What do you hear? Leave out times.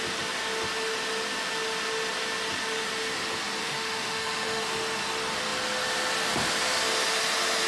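High-speed server fans running inside a desktop PC case.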